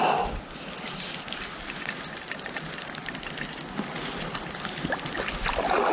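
Spinning fishing reel ticking rapidly while a hooked fish is played that won't come in. A short knock just after the start, and a louder rush of noise near the end.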